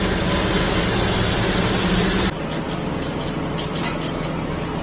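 Steady mechanical hum with a low tone running through it. It drops and changes character abruptly about two and a half seconds in, and faint light clicks follow.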